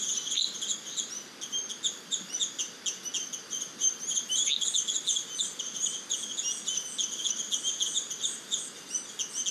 Iracambi - the pond
recorded at Iracambi, a NGO dedicated to protect and grow the Atlantic Forest
Muriaé - MG, Brazil, January 2017